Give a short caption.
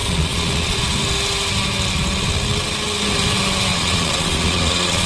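Electric rotary hammer drill running steadily under load, its bit boring into a masonry block.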